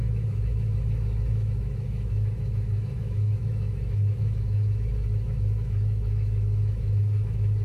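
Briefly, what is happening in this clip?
BMW E92 M3's 4.0-litre V8 with an iPE F1 valved exhaust idling steadily while warming up after a cold start, heard from inside the cabin.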